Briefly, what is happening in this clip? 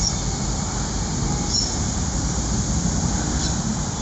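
Outdoor background noise: a steady low rumble with a few short, high chirps.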